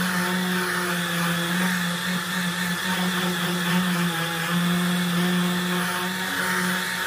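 Random orbital sander with a dust-extraction hose running steadily while sanding body filler on a car body panel: a steady hum with a hiss over it, unbroken throughout.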